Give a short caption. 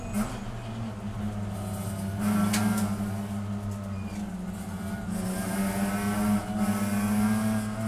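In-cabin sound of a BMW E46 race car's straight-six engine at racing speed, its pitch rising and falling through the gears, with wind and road noise.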